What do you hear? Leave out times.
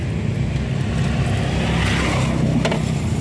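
Road traffic: motorcycles and cars passing one after another on a wet road, each rising and fading over a steady low engine rumble.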